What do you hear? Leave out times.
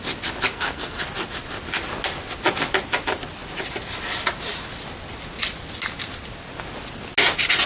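Single-edge razor blade scraping and shaving cured low-expansion spray foam flush with a wooden hollow core door surface, in irregular strokes.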